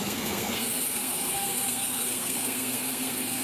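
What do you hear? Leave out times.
Kitchen towel paper rewinding line running: a steady machine hum with several constant whine tones and a high hiss.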